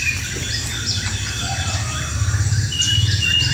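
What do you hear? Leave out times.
Plaintive cuckoo (kedasih, sirit uncuing) calling.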